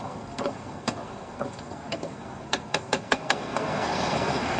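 Metal ladle knocking against a cooking pan while stirring chicken in gravy: scattered single knocks, then a quick run of about six strikes around two and a half seconds in, after which a steady hiss builds.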